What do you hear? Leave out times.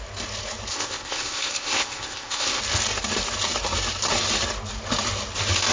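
Plastic bubble-wrap mailer and clear plastic wrapping crinkling and crackling as they are handled and peeled open, with a few knocks from cardboard boxes being set down on a wooden table.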